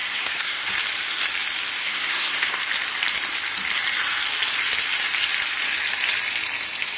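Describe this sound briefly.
Pork belly sizzling in a clay pot as it is stirred with chopsticks: a steady frying hiss, with a couple of light taps.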